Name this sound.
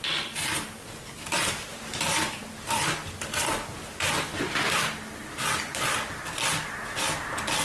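wood scraping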